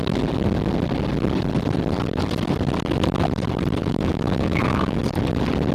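Steady low rumble inside the cabin of an Airbus A321 rolling along the runway after landing.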